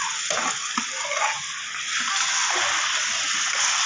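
Water sizzling steadily in a hot pot of roasted semolina and melted sugar, just after it has been poured in, while a steel spoon stirs; the spoon knocks lightly against the pot a couple of times in the first second.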